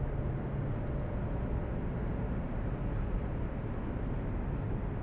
Ljubljana Castle - city soundscape at 11am
city heard from Ljubljana castle at 11am: chuchbells, trains, cars...
(Sony PCM D50, DPA4060)